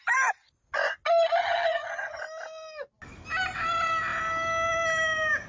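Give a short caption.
Roosters crowing one after another, about a dozen drawn-out cock-a-doodle-doos from different birds, each cut off abruptly as the next begins.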